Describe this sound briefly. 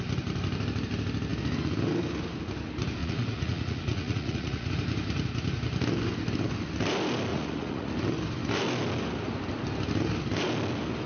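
Ducati Sport Classic air-cooled L-twin engine run on the stand.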